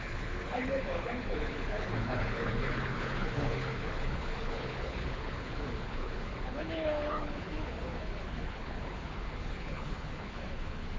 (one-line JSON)
{"title": "Songjiang Rd., Zhongshan Dist. - walking on the Road", "date": "2014-01-20 16:08:00", "description": "Walking in the small streets, Traffic Sound, Various shops voices, Binaural recordings, Zoom H4n+ Soundman OKM II", "latitude": "25.06", "longitude": "121.53", "timezone": "Asia/Taipei"}